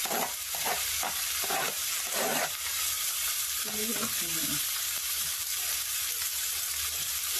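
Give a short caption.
Flaked boiled fish frying in oil and spice paste in a nonstick wok: a steady sizzle.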